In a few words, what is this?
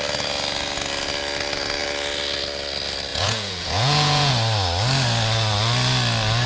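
chainsaw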